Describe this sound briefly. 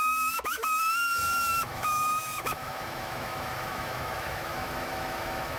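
A few light handling clicks.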